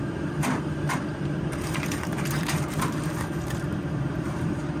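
Live blue crabs clattering as they are lifted from a plastic crate and dropped into a perforated stainless-steel boiling basket: scattered clicks and scrapes of hard shells on shell and metal, over a steady low rumble.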